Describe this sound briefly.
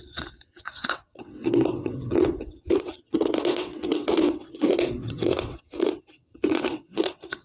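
Wet clay piggy-bank (gullak) shards being bitten and chewed close to a microphone held at the mouth.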